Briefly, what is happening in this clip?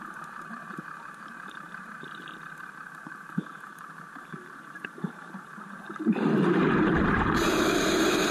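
Scuba diver's exhaled bubbles venting from the regulator.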